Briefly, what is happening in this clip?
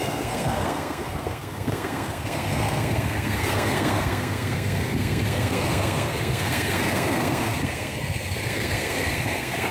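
Small sea waves breaking and washing up on a sandy shore in rising and falling surges, with wind rumbling on the microphone.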